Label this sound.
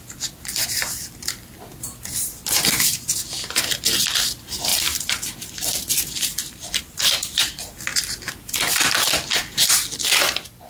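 paper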